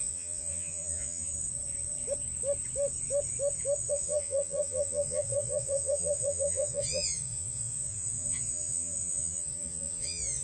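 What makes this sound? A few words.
bird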